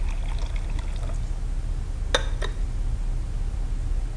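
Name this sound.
pouring tea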